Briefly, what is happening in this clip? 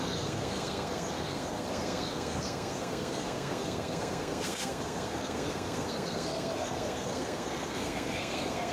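Many birds chirping and twittering, faintly, over a steady background hiss.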